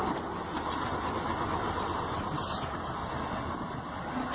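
Lonking wheel loader's diesel engine running steadily.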